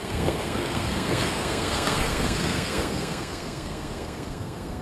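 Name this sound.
ocean surf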